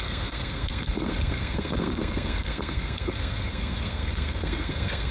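A ladle stirring a thick cream stew in a black pot, scraping softly with scattered small clicks of the utensil against the pot, over a low rumble of wind on the microphone.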